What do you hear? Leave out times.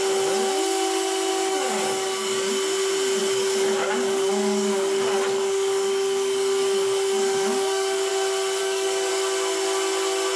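Rotary-tool spindle on an OpenBuilds C-beam CNC machine whining at one steady pitch as it cuts into cardboard. Over it, the stepper motors whine up and down in pitch over and over as the machine makes a run of short moves.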